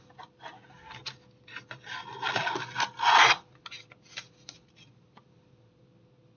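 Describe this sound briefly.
Handling noise: hard plastic rubbing, scraping and clicking.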